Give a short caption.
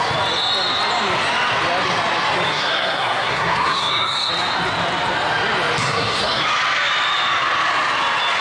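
Busy sports-hall din: many voices talking and calling over one another, with balls bouncing and being struck and brief high-pitched chirps scattered throughout, all echoing in a large hall.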